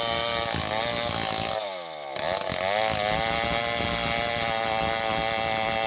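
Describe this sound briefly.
Two-stroke petrol chainsaw cutting into a coconut palm log. The engine is held at high revs, its pitch wavering under load.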